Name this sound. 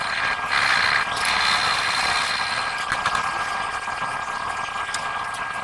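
pencil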